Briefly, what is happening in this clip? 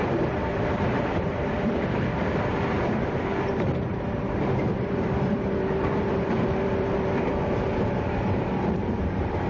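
JR 113 series electric multiple unit heard from inside the car while running at steady speed: a loud, steady rumble of wheels on rail with a constant drone from the traction motors and gears.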